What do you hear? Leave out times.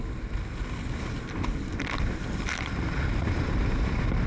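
Wind rushing over the microphone and water hissing under a water ski towed at speed behind a motorboat, with four sharp hits of spray or chop along the way.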